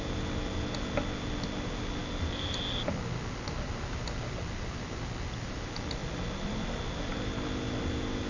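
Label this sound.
mouse click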